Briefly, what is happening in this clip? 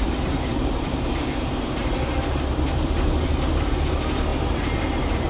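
Steady road and engine rumble inside a moving car, recorded by the dashcam, with frequent small clicks and rattles.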